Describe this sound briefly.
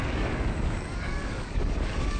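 Wind buffeting the microphone in a strong low rumble.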